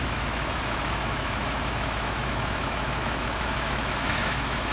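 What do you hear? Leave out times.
Garbage truck engine running as the truck approaches.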